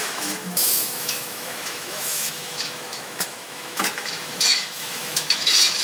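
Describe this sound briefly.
Sheet-metal workshop sounds: scattered metal clanks and knocks from parts and tools being handled, over a faint steady machine hum, with several short bursts of hiss.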